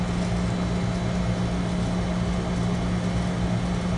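A steady low hum, like a fan or other running appliance, holding one pitch with no clicks or knocks in it.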